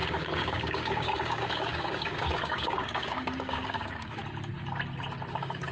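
Liquid poured from a plastic bottle onto a mesh cloth strainer over a bucket, a faint trickling and splashing that quiets a little toward the end.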